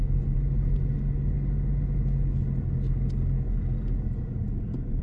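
Car driving on a road, heard from inside the cabin: a steady low rumble of engine and tyre noise, with a low hum that drops away a little past halfway.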